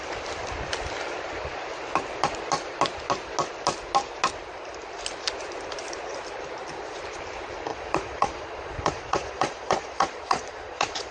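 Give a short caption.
Small hatchet chopping into a wooden pole.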